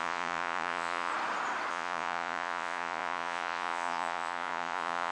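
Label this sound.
crane flock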